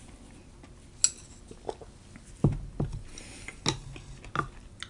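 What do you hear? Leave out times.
A person chewing food with the mouth closed.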